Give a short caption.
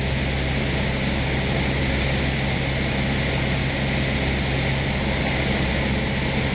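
Cessna 172's piston engine and propeller droning steadily in flight, heard inside the cabin.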